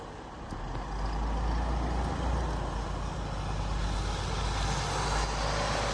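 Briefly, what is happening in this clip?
Diesel city bus driving close past.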